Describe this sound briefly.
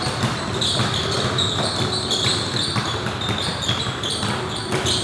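Several basketballs being dribbled at once on a hardwood gym floor, the bounces overlapping into a continuous stream, with short high sneaker squeaks now and then.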